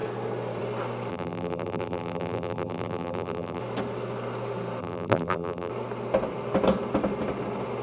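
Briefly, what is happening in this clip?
Sunnen honing machine running steadily while a two-stroke motorcycle cylinder is worked over its spinning stone mandrel, taking the bore out with 400-grit stones to fit the piston, with a few knocks of the cylinder against the machine.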